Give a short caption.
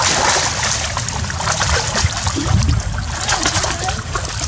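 Water splashing and sloshing as young macaques swim and tussle in a pond.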